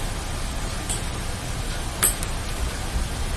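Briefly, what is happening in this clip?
Computer keyboard being typed on slowly: scattered, irregular key clicks over a low steady hum.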